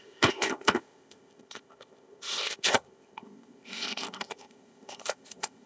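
Small scissors cutting a scrap of paper into a little beak shape: a few short clusters of crisp snips.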